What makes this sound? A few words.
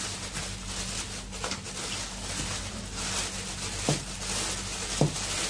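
plastic bag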